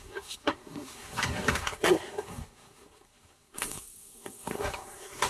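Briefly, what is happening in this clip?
Handling noises of a small ozone generator being set down on a leather car seat: soft knocks, rustles and clicks as its knob is turned.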